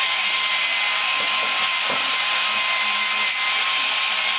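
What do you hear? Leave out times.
Wood lathe running steadily with a whine that wavers slowly in pitch, spinning a wooden vessel.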